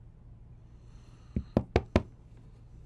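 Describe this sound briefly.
Trading cards and a clear plastic top loader being handled, with soft clicks and rustles over a steady low hum.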